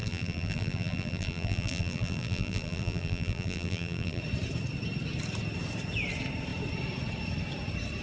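Outdoor ambience: a steady low rumble with a thin, steady high whine over it, and short, high, descending squeaks about five and a half seconds in and again near the end.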